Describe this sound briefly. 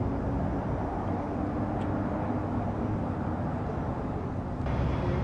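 Outdoor car-gathering ambience: indistinct voices in the background over a steady low rumble of vehicles.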